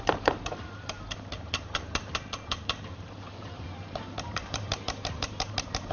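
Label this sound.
whisk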